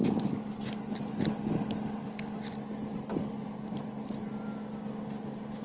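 Scattered light clicks and scrapes, the loudest about half a second in: a knife blade prodding a Maryland blue crab while its claws and legs scrape on wooden dock boards. A faint steady low hum runs underneath.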